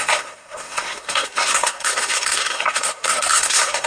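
Blood-pressure cuff's cloth sleeve rustling and scraping as its rubber bladder and tube are worked inside it by hand: an irregular run of short, scratchy noises, loudest about three and a half seconds in.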